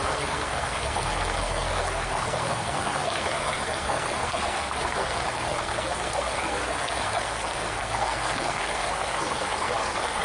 中路坑溪, 桃米里 Puli Township - streams
streams sound
Zoom H2n MS+XY
Nantou County, Puli Township, 投68鄉道73號, 5 May